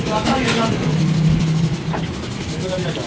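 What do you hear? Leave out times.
Hands and a sanding pad rubbing over the wet, painted steel of a motorcycle frame, in quick, steady scrubbing strokes as the old paint is sanded down.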